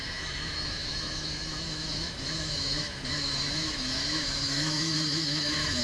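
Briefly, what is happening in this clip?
A dirt bike engine approaching from a distance, revving unevenly as it climbs, its sound wavering in pitch and growing steadily louder.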